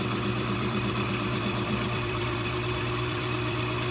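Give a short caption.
2012 LG top-load washing machine spinning up, with the drum still climbing toward full spin speed: a steady hum and rushing air, with a motor whine that rises slowly in pitch throughout.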